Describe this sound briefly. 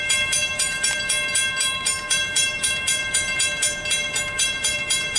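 Rain falling.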